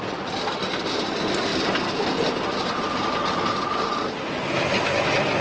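Belt-driven electric machine beating fish ball paste, running with a steady mechanical whirr; a thin whine comes in for about two seconds in the middle.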